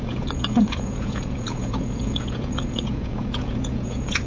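Close-up chewing and biting of crispy fried fish: many small scattered crunches and mouth clicks, over a steady low hum.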